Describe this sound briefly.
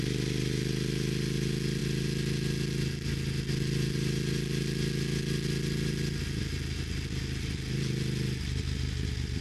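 Triumph Speed Twin's parallel-twin engine running under way, heard from on the bike.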